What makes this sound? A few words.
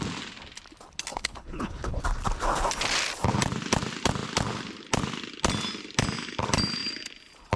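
pistol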